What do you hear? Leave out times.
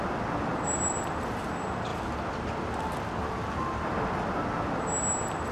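Steady city street traffic noise: the even rush of passing cars and road rumble.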